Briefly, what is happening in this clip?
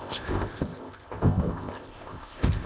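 Wind buffeting the microphone on a small boat in choppy water.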